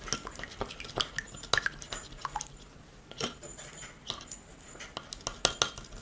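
Metal teaspoon stirring a thick soy-sauce and spice sauce in a small glass bowl, with irregular clinks and scrapes of the spoon against the glass, some ringing briefly.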